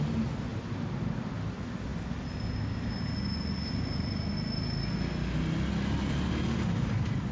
Urban soundscape in the morning of the pontevedra neighborhood in the city of Bogota, where you can hear the sound of the wind and traffic, where you can hear the sounds of cars and motorcycles.
You can also hear the sound of street vendors and some voices of passersby.